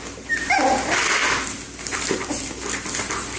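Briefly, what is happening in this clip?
Cairn terrier puppies whimpering and yipping as they play.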